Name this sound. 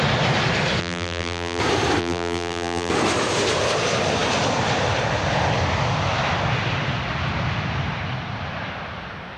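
jet airliner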